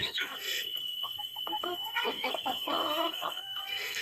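Chickens clucking in a run of short, quick notes, with a sharp knock just at the start.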